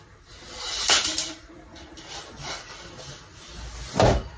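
Ring-light tripod stand being handled and adjusted: a short scraping swell with a sharp click about a second in, then a louder knock about four seconds in.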